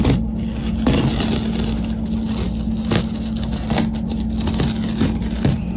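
Blue painter's tape being peeled off a painted canvas: a faint peeling sound with several small ticks along the way.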